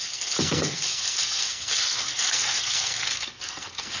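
Aluminium foil crinkling and rustling as it is folded around fish fillets, with a dull thump a little under a second in.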